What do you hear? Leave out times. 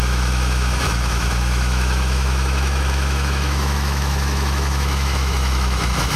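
1948 Bedford truck's six-cylinder engine running on fuel poured from a bottle down the carburettor throat; it will not yet run off its tank, which the owner reckons must be full of water and old stale fuel.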